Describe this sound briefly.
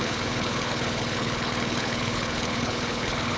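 Mountfield RSC100 overhead-valve lawnmower engine running just after a cold start on choke.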